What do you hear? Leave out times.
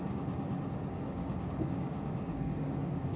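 Cabin sound of a KiHa 54 diesel railcar under way: a steady drone from its diesel engine over the rumble of wheels on the rails.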